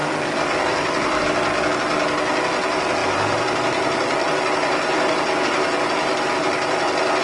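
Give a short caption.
Helicopter engine and rotor noise heard from inside the cabin in flight: a steady, loud drone made up of several held pitches.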